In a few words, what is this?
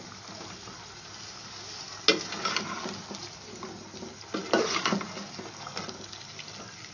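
stirring pot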